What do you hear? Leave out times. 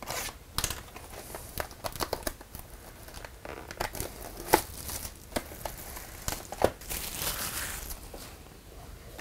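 A sealed trading-card hobby box being unwrapped and opened: faint tearing and crinkling of its wrapping and cardboard, with scattered taps and rustles as the box and its packs are handled, and a couple of longer tearing stretches.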